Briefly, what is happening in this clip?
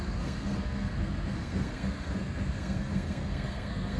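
BNSF mixed freight train rolling past: a steady rumble of freight cars' wheels on the rails.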